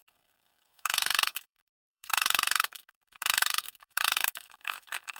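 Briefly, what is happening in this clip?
Bench chisel pushed by hand through reclaimed timber, paring out waste between saw kerfs.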